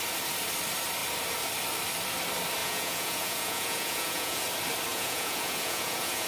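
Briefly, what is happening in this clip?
Band sawmill blade ripping lengthwise through a wadang (Pterospermum javanicum) log: a steady, loud sawing noise with the machine's motor running beneath it.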